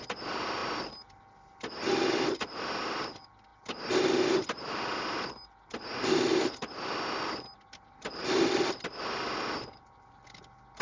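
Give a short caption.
Metal lathe cutting an 11 TPI thread with a high-speed-steel tool.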